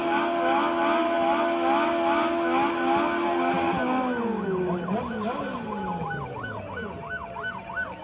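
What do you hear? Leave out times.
A car doing a burnout: its engine held at high, steady revs over the hiss of spinning tyres.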